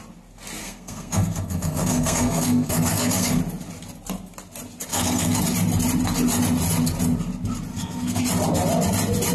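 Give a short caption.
Rasping, sawing-like strokes of a hand tool in long runs broken by short pauses.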